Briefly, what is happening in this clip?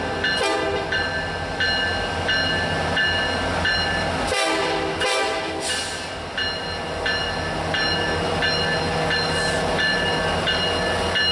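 Norfolk Southern SD70M-2 diesel locomotive leading a coal train past, sounding its chime horn in a series of long blasts.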